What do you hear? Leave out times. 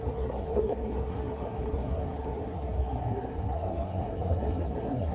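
Interior sound of a legacy BART A2 car: a steady low rumble of wheels on rail under a motor whine that slowly falls in pitch as the train slows into a station.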